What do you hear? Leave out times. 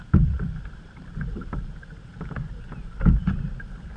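Canoe being paddled along a creek.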